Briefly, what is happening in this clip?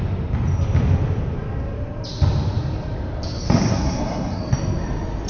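Volleyball being struck: a few sharp slaps of the ball.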